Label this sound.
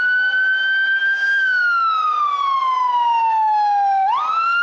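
siren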